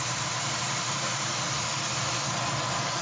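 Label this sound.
machinery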